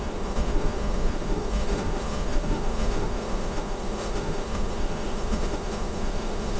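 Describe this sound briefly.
Electrical buzz from a Rode microphone on an iPhone.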